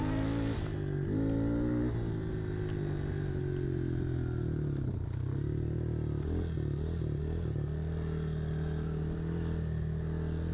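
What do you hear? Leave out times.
Dirt bike engine running under the rider.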